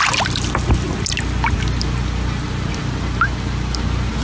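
Water dripping and splashing lightly onto a river's surface: a quick cluster of drips in the first second and a half, then a single drip a few seconds later. A steady low hum runs underneath.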